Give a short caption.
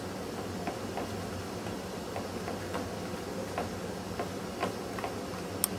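Irregular light clicks and taps from hands working fish patties in flour on a plate.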